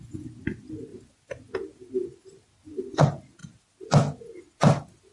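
A few short, light clicks and taps, the sharpest about three, four and five seconds in, from a soldering iron tip touching and tapping the metal terminals of a 3.5 mm headphone jack plug while a wire is soldered on.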